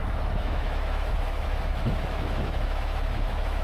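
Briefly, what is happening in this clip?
A 75-ton rotator tow truck's diesel engine running steadily as a low rumble.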